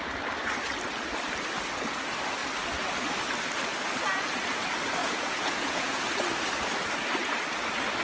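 Shallow river running over a rocky bed: a steady, even rush of flowing water.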